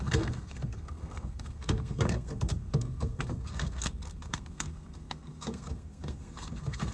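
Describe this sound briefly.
Hard plastic Jeep center console being worked into place around the shift levers: scraping and rattling, with many small clicks and knocks throughout.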